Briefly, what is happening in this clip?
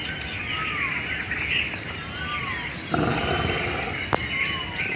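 A steady, high-pitched insect chorus drones throughout, with scattered short bird chirps and whistles over it.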